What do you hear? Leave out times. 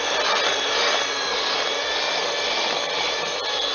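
Electric hand mixer running steadily, its beaters whipping a thick bowl of chocolate buttercream frosting.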